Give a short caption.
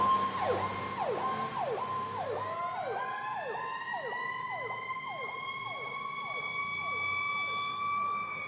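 A heavy rescue fire truck's diesel engine running as it pulls out.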